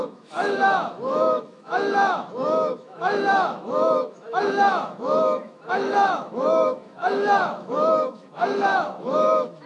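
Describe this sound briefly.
A group of men chanting zikr in unison.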